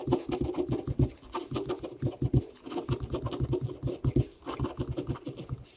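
Ballpoint pen writing on graph paper: faint, quick, irregular scratching strokes of the pen tip as words are written out.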